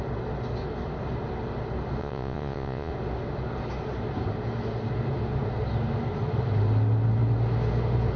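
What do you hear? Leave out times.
KiHa 125-400 diesel railcar of the Umisachi Yamasachi train heard from its front end.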